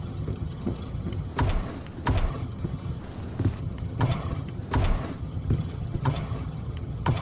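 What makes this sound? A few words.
footsteps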